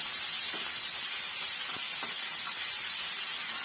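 Onion sizzling steadily in hot oil in a nonstick frying pan, with soft taps and scrapes of a spatula stirring it now and then.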